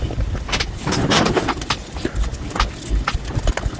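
Small plastic HO-scale model locomotive parts being handled and wiped clean by hand: scattered light clicks and taps, with a short rubbing sound about a second in.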